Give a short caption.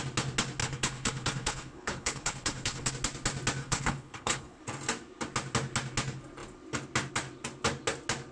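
Welder's chipping hammer striking slag off a freshly laid stick-weld bead on steel plate.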